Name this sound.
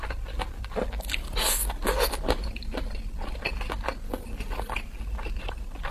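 eating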